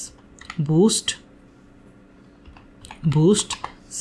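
A handful of separate keystrokes on a computer keyboard, typing a short word. Two brief voiced sounds come in between, about a second in and near the end.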